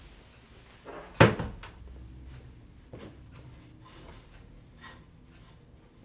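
Someone working at an ironing board: one sharp knock about one and a half seconds in, then a few faint clicks and rustles.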